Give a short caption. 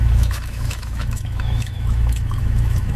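A metal spoon stirring and scraping in a ceramic mug of soup, with liquid sloshing and many small clinks, over a steady low hum.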